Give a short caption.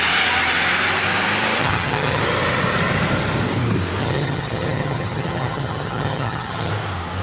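Off-road 4x4 engines revving hard in mud.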